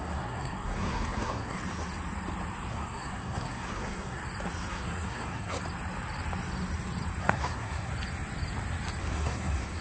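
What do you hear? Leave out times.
Insects chirring steadily in the background.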